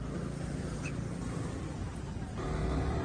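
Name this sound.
motorcycle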